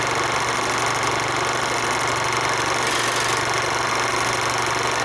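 A steady low hum under an even hiss, unchanging throughout.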